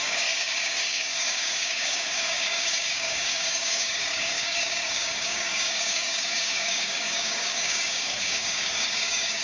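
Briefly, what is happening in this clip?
Steam locomotive 60163 Tornado, an LNER Peppercorn A1 Pacific, venting steam with a loud, steady hiss.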